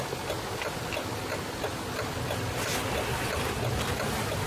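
Car's hazard-light flasher ticking steadily, about three faint clicks a second, heard inside the cabin of the broken-down car.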